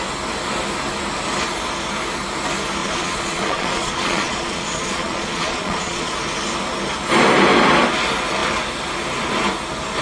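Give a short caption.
A gas torch flame hissing steadily while it heats a steel bar held in tongs, swelling louder several times.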